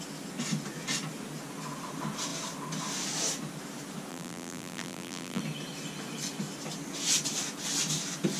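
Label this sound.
paintbrush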